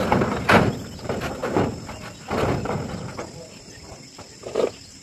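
Knocks and taps on corrugated steel roof sheeting as a sheet is worked and stepped on: one sharp clank about half a second in, lighter taps over the next couple of seconds, and a single thump near the end.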